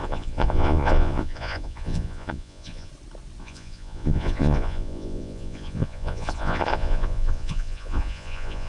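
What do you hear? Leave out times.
Underwater water noise: gurgling and sloshing over a steady low rumble, with irregular swells and scattered knocks and clicks as the diver moves near the surface.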